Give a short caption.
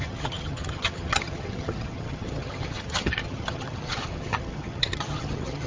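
Hands handling stiff paper journal pages and pulling binding cord through them to tie it off: scattered small rustles, paper scrapes and clicks over a steady low hum.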